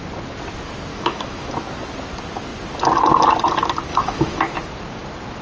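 Liquid sloshing and dripping in a glass bowl as it is tilted, with a few light clicks; the loudest burst of splashing comes a little past the middle.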